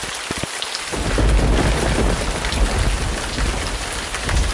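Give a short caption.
Thunderstorm.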